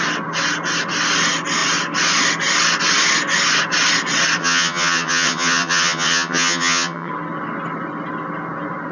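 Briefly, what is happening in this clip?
Bristle paintbrush scrubbing oil paint onto a canvas.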